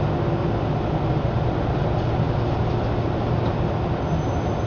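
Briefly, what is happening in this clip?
Steady running noise inside a JR 413 series electric train's motor car (KuMoHa 413): an even rumble of the train with a constant low hum.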